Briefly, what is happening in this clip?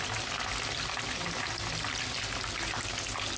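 Breaded shrimp deep-frying in hot oil in a frying pan: a steady crackling sizzle.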